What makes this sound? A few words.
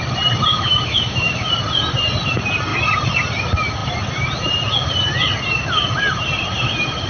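birds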